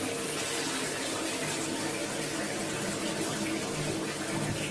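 Toilet flushing from a Dudley Vantage concealed cistern: a steady rush of water swirling into the bowl and down the drain. The repaired push-button flush is working again.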